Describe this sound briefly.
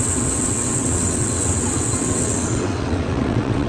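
N700A Shinkansen train rolling slowly in along the platform as it arrives, with a steady rumble of wheels on rail.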